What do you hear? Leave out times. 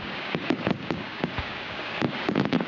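Fireworks display.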